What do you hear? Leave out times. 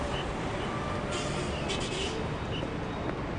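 City street traffic.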